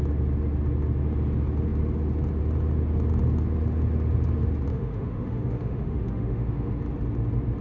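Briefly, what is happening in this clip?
Car driving: a steady engine and road rumble.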